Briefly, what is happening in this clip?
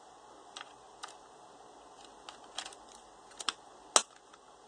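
Phillips screwdriver clicking in the screw of a laptop's memory-bay cover as it is turned loose: sharp, irregular clicks, some twenty of them spread over the stretch.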